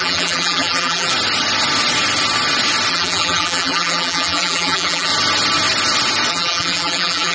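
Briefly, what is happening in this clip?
Steady machinery noise from an automated chemical-barrel cleaning line: a continuous hiss with a couple of steady humming tones running through it.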